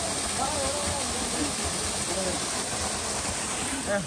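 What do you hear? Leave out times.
Small waterfall pouring onto rock in a steady rush.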